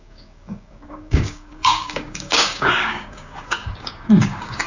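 Plastic water bottle being drunk from and handled: a few sharp clicks and crackles starting about one and a half seconds in. A short hummed 'mm' comes near the end.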